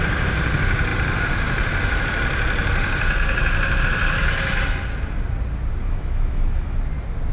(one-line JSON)
{"title": "Linsen N. Rd., Taipei City - walking on the Road", "date": "2014-04-03 11:09:00", "description": "walking on the Road, Construction Sound, Traffic Sound, Walking towards the north direction", "latitude": "25.05", "longitude": "121.52", "altitude": "18", "timezone": "Asia/Taipei"}